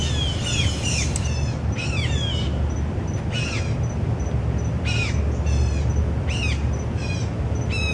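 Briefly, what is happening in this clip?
Wild birds calling.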